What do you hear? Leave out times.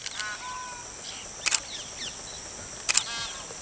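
Outdoor ambience: scattered bird chirps and calls over a steady high-pitched hum, with frequent short sharp clicks.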